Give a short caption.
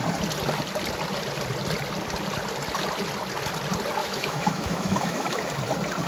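Shallow stream of clear water running over stones beside ice, a steady rush and trickle.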